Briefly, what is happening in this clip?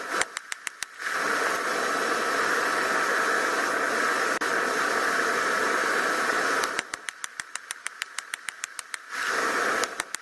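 A forge blowing as the steel reheats: a steady rushing roar that drops away several times. The quieter stretches carry runs of rapid clicking.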